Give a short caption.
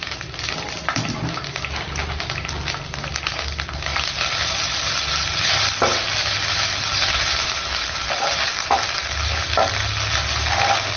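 Yakisoba noodles sizzling as they fry in oil in a non-stick pan, with the scrape and clack of a utensil turning them.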